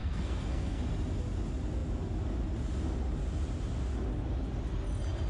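Loud, steady low rumble of recreated ore-mill machinery, played over speakers as part of a show staging the copper concentrator running.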